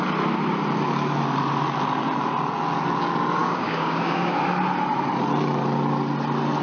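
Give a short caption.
A pack of Bomber-class stock cars racing on a short oval, their engines running hard and steadily. Several engine notes overlap, their pitch shifting as cars pass and go through the turn.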